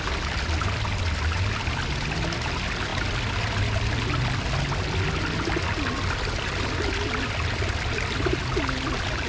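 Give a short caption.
Steady rush of running water, an even splashing hiss with no breaks, over a low wavering hum.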